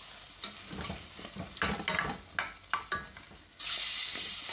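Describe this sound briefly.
A wooden spoon stirring and scraping in a steel pot of chicken, carrots and potatoes frying in tomato paste, with repeated knocks against the pot and a sizzle underneath.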